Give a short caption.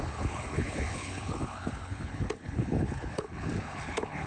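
Four sharp knocks of a knife chopping through fish on a cutting block, each with a short ring, over a steady low rumble.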